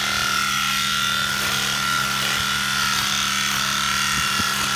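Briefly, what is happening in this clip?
ErgoPro battery-powered sheep and cattle clipper running with a steady electric hum as it clips the dirty, matted hair of a dairy cow's tail.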